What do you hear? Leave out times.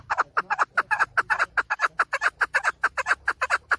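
Female chukar partridge calling.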